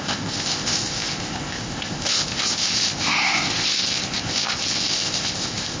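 Clear plastic wrapping crinkling and rustling in irregular spurts as a hand works a bundle of thin firework sticks out of it, with small clicks.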